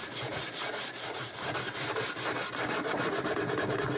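Green Scotch-Brite abrasive pad scrubbed by hand over the finned alloy sump of a Kawasaki Z1000J engine, in quick, even back-and-forth strokes, several a second. It is keying the surface for paint.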